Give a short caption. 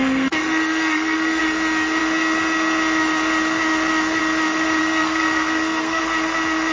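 Countertop blender running, puréeing sautéed tomatoes, onion and garlic with a little water into salsa.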